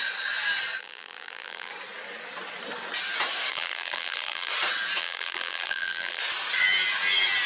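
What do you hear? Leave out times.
Angle grinder with an abrasive disc grinding a forged steel machete blade: a continuous high, rasping grind of abrasive on metal that shifts abruptly in loudness and tone several times.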